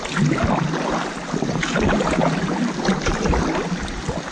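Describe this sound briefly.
Paddle strokes in the water beside a tandem inflatable stand-up paddleboard.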